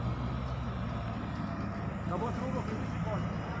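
Engine of an off-road 4x4 vehicle running steadily at low revs, an even low rumble.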